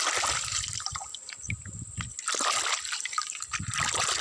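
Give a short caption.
Shallow muddy water splashing and sloshing as a toy car is pushed and swirled through it by hand, in irregular bursts.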